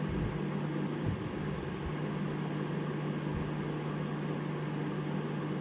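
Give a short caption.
Steady hum and hiss of a running aquarium air pump, with air bubbling from its airline into the tank water and irregular soft low thumps.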